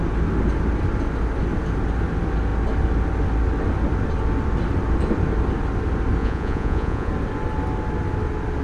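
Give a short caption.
Nagoya Municipal Subway 3000 series armature-chopper electric train heard from on board, its motor tones rising in pitch as it picks up speed.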